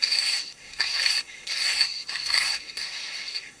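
Cyclic servos of a 450-size RC helicopter driving the swashplate through elevator (fore-aft) tilts: about five short bursts of a high electric whine, one for each stick movement.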